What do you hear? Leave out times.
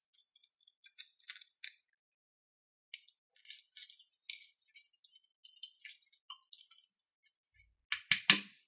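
Scattered clinks and wet clicks of a plastic spoon stirring sequin-filled clear glue in a glass bowl.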